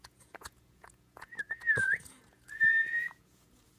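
Cane Corso puppy's soft sucking clicks, then two high, thin whistle-like tones, the first wavering up and down and the second held steady for about half a second.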